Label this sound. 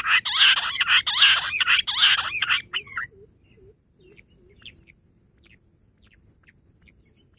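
quail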